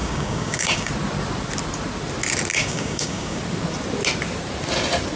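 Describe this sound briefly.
Small scissors snipping a piece of fabric.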